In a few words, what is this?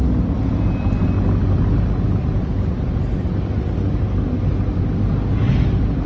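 car exhaust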